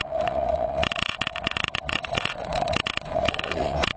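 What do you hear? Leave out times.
Bicycle riding over a bumpy grass and sand trail, heard through a handlebar-mounted action camera.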